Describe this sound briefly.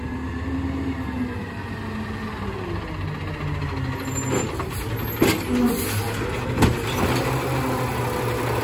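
Peterbilt 520 side-loader garbage truck's engine running, its pitch rising and falling several times as the truck pulls away, drives up the street and pulls in, with a few short sharp knocks along the way.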